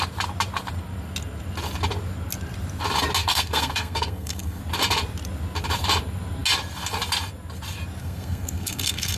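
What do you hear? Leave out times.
Horse-brand slate pencils clicking and clattering against one another and on a steel plate as they are handled in a bunch, in short clusters of sharp clicks, over a steady low hum.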